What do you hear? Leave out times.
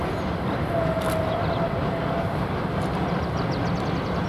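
Heavy freight train worked by three VL11M electric locomotives, two at the head and one pushing, heard from afar: a steady running noise of locomotives and wagons on the climb.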